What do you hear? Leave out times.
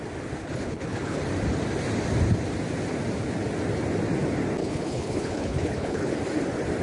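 Ocean surf washing up a sandy beach, with wind buffeting the microphone in low thumps.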